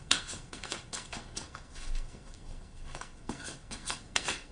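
A deck of oracle cards being shuffled by hand: a run of soft, irregular card flicks and rustles, busiest near the start and again in the last second or so.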